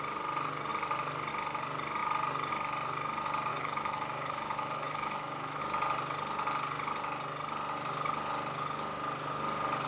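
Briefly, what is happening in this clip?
Old scroll saw running steadily, its pinless blade cutting through MDF with a fast, even rhythm from the blade's strokes.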